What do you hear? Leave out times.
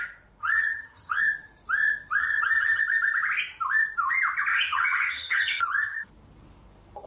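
White-rumped shama singing: long runs of varied, rapid whistled notes, broken by short pauses.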